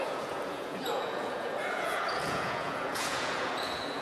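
A futsal ball is kicked once about three seconds in, a sharp thud that echoes in the sports hall, over players' voices.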